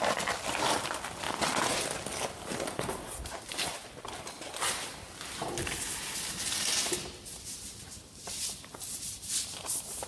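Irregular scratching and rustling with small knocks: a utility knife marking the tap's rod and the rod and its insulation being handled.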